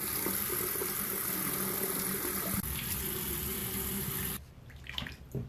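Bathroom sink faucet running, a steady stream of water splashing into the basin, which cuts off suddenly about four and a half seconds in.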